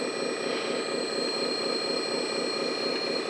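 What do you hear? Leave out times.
Electric hydraulic pump of a LESU 1/14 RC dump truck running as the dump bed is lowered: a steady high whine over a low, evenly repeating buzz.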